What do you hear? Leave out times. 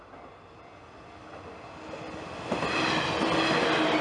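JR East 115 series electric multiple unit passing at speed.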